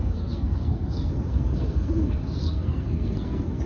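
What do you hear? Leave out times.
Small birds chirping again and again in short separate calls, over a steady low rumble on the microphone.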